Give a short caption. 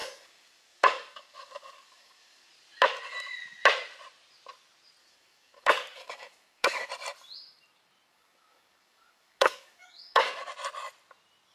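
Large kitchen knife chopping raw frogs on a wooden cutting board.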